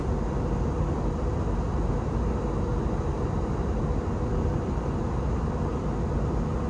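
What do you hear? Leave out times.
Steady cabin noise inside an Airbus A321 in flight: the turbofan engines and rushing air make an even, constant drone with a faint steady tone running through it.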